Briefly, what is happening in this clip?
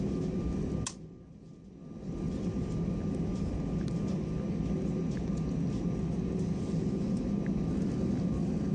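Airbus A320 cabin noise while taxiing: the jet engines at idle give a steady low rumble and hum with a few held tones.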